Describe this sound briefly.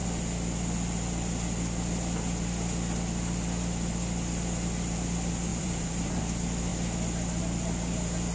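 ABJZ40C concrete mixer pump running steadily while its drum turns and mixes a load: a constant machine drone with a high hiss over it.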